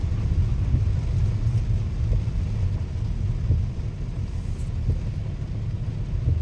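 Inside a car driving slowly through a flooded street in heavy rain: a steady low rumble from the car, with the hiss of rain and water under the tyres.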